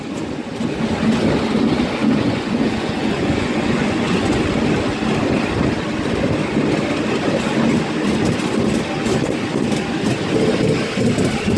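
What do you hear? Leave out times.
Miniature railway train running along its track, heard from an open passenger car: a steady rumble with continual rattling and clicking of the wheels on the rails.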